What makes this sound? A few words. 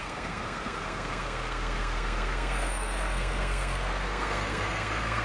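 vehicle engine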